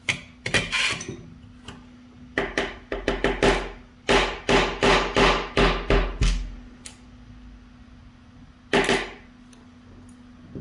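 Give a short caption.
Metal clicks and ringing taps from a De Guard dimple lock cylinder being taken apart, picked up through a contact mic: a few clicks.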